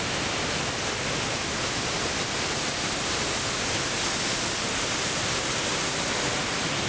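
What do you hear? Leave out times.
Niagara Falls' water plunging and churning, a loud, steady rushing roar.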